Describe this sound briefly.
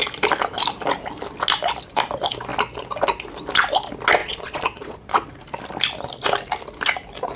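Close-miked mouth sounds of biting and chewing a giant gummy jelly octopus tentacle: a dense run of small sharp clicks as the jelly is worked in the mouth.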